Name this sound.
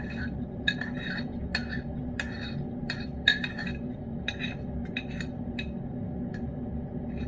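spoon and bowl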